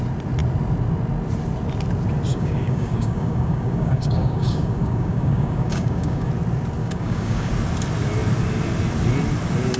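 Steady low road and engine rumble inside a moving car's cabin, with scattered light clicks throughout.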